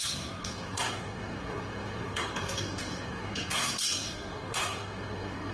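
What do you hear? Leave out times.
Irregular clinks and knocks of metal laundry-organizer tubes and parts being handled and set down, a few louder strikes among many lighter taps, over a steady low hum.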